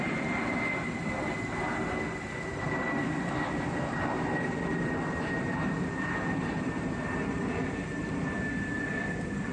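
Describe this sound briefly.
An airplane passing overhead: a steady low rumble that swells and a high engine whine that falls slowly in pitch.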